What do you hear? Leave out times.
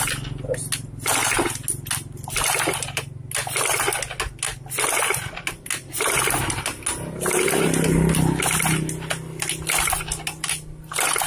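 Honda Beat FI scooter engine with its valve cover off, turned over again and again by the kick-start lever without firing.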